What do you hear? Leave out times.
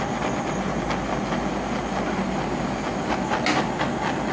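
Handheld gas torch burning steadily, its blue flame playing on a hardened steel strip.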